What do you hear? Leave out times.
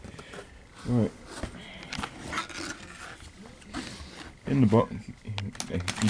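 A cardboard box being opened and a shiny plastic anti-static bag crinkling as it is handled.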